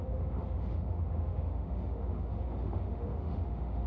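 Steady running noise heard inside a Tokyo Monorail car at speed: a deep, even rumble from the rubber-tyred train on its guideway, with a faint steady whine that fades in and out.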